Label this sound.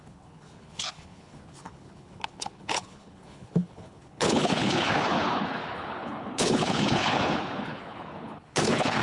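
rifle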